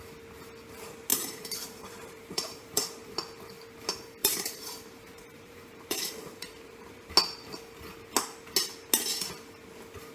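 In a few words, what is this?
spatula and wok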